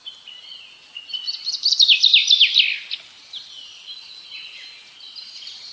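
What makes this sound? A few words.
bird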